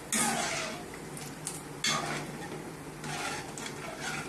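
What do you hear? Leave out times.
Steel ladle stirring curry gravy in a metal pot, scraping and clinking against the sides at an uneven pace.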